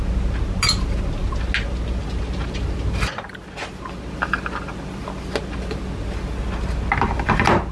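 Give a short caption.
Plastic lunch-box containers and tongs being handled on a kitchen counter: scattered light taps and clicks.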